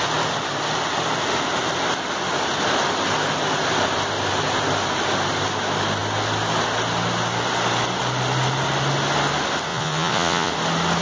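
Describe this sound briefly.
Heavy downpour: a steady, dense rush of rain and running water on a flooded street.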